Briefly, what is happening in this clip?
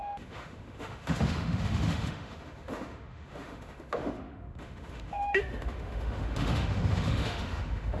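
A dog running and jumping on artificial turf in a large hall: soft patter and rustle of running feet in two stretches, with a few light knocks.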